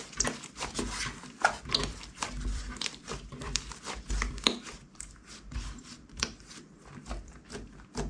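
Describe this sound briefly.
Thick red slime being kneaded, stretched and squeezed by hand.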